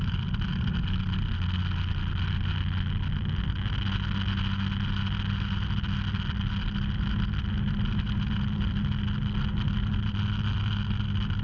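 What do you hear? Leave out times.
Ultralight aircraft's engine and propeller droning steadily in flight, heard from inside the cockpit.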